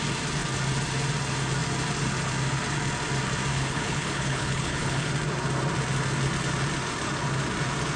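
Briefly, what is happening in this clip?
Vertical metal-cutting bandsaw running with its blade cutting through sheet metal: a steady low motor hum under a continuous hiss from the cut.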